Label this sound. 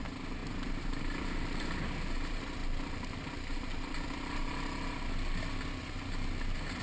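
motorcycle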